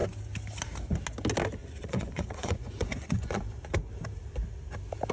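Irregular plastic clicks and knocks of a 2016+ Subaru Outback's cabin air filter and its access cover being handled and fitted back into the housing behind the glove box, with the sharpest click about three and a half seconds in, over a steady low hum.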